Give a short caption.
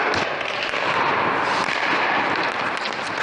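Hockey goalie skates and pads scraping and sliding on the ice in repeated spells, with sharp cracks and knocks of pucks and sticks striking throughout.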